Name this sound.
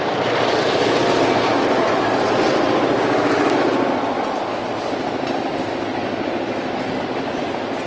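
freight train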